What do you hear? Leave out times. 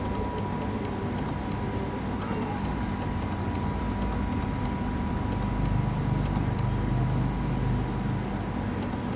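Steady machine hum and hiss of aquarium equipment.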